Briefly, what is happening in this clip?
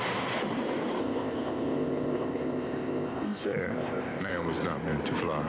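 Jet airliner engine sound on the soundtrack of a 1980s Nike Air Jordan TV commercial, played back.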